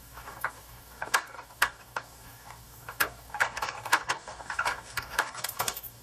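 Irregular small clicks and scrapes of hands and a tool working a metal ground tab inside an amplifier chassis, swinging it to the other side. The clicks come thicker in the middle of the stretch.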